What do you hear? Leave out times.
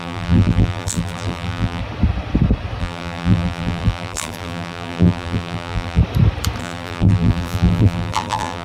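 Scissors snipping a plastic drinking straw into short pieces.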